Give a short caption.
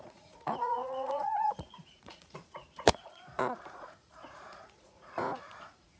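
Chickens clucking close to the microphone.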